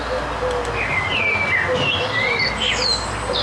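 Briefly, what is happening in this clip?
Garden birds chirping: many short, quick chirps and little rising and falling whistles, several birds calling over one another, over a faint low rumble.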